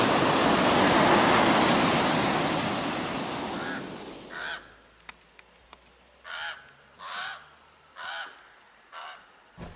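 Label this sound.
crow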